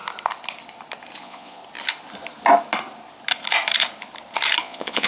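Knife blade prying and scraping along the seam of a plastic TV remote's case, giving irregular small plastic clicks and scrapes as the latches holding it together are worked loose. The clicks come more often in the second half.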